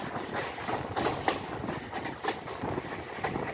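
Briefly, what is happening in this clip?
Passenger train running, its wheels clicking over rail joints.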